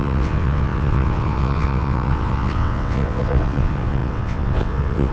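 Steady low rumble of a vehicle running, with faint voices briefly in the background.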